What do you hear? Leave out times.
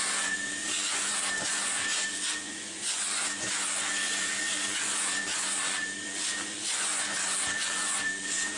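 Numatic tub vacuum cleaner running with a steady motor hum and a thin high whine.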